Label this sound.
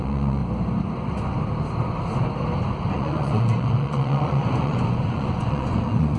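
bus engine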